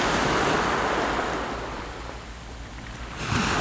Su'ao Township, Yilan County - Sound of the waves
Sound of the waves, In the coastal
Zoom H6 MS+ Rode NT4
Yilan County, Suao Township, 宜42鄉道, 28 July 2014